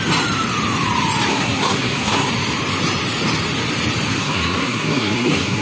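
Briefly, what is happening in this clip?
Open freight wagons of a passing goods train rolling by: a steady rumble of wheels on rail with scattered clicks and clanks.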